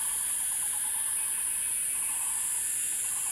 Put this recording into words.
In the woods, Cicadas cry, Bird sounds, Zoom H2n MS+XY